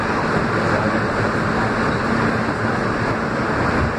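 R160 subway car running through a tunnel, heard from inside the leading car: a steady noise of wheels on rail and running gear with a faint low hum under it.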